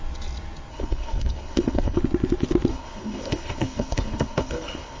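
Typing on a computer keyboard, keys clacking: a quick run of about ten strokes a little under two seconds in, then scattered single keystrokes.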